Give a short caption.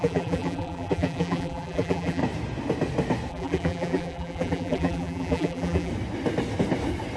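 Long freight train of open wagons passing close by at speed: a steady rumble with the wheels clattering in repeated clusters of clicks over the rail joints.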